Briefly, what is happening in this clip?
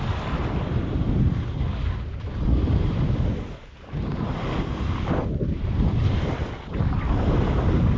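Wind rushing over a skier's body-worn camera microphone during a downhill run, mixed with the skis' noise on wind-crusted snow.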